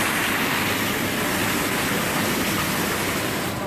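Indoor rain-curtain waterfall: thin streams of water falling from the ceiling and splashing into a basin, a steady hiss of falling water that eases slightly near the end.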